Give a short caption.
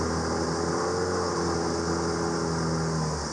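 Small tiller outboard motor running a small aluminium boat along under way.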